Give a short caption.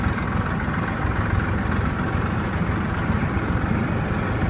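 Tractor's diesel engine running steadily at low speed, heard from the driver's seat beside the upright exhaust stack.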